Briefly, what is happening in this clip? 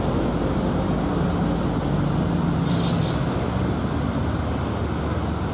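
Motorcycle engines and road traffic, with engine sounds swelling and fading as bikes pass.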